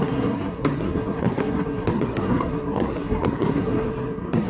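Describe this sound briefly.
Aerial firework shells bursting in quick succession: sharp bangs, each trailing a long echoing rumble.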